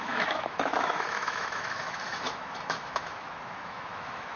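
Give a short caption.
Skateboard wheels rolling on asphalt, growing louder as the board comes near.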